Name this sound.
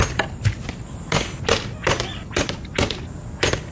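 coconut husk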